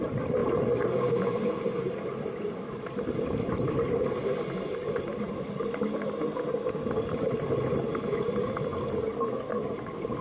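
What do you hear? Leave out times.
Scuba diver's breathing heard underwater.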